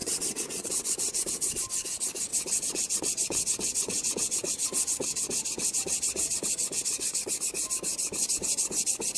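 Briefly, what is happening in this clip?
Warikomi santoku kitchen knife ground back and forth on a wet coarse whetstone in fast, even scraping strokes, thinning the blade behind the edge.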